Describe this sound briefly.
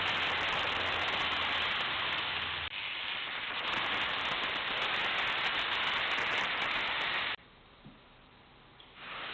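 Märklin model train running on pressed-steel M-track mounted up a wall, a steady noisy rush from wheels and motor carried through the metal track.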